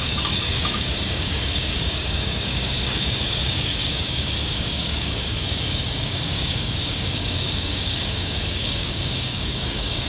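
DC TIG welding arc from a Miller Multimatic 255 running at 75 amps on 14-gauge material: a steady hiss.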